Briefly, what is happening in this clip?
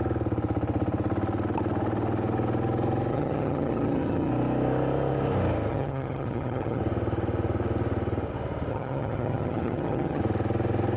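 Motorcycle engine pulling away and accelerating.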